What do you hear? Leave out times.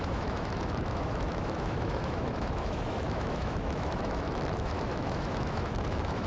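Motorcycle riding along a sandy track, heard from a camera mounted on the bike: a loud, steady rush of wind on the microphone mixed with engine noise.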